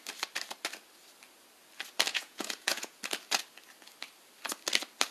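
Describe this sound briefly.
Flower Therapy oracle cards being shuffled by hand: faint quick card flicks and snaps in about five short spells, with pauses between them.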